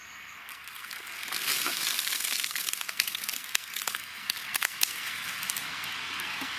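Wet mud tipped from a bucket over a person's hooded head, splattering with a dense run of wet crackles and splats from about one and a half seconds in, settling to a softer hiss near the end.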